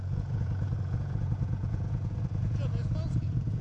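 Snowmobile engine running steadily while travelling over snow, with a brief faint call about three seconds in. The sound cuts off suddenly just before the end.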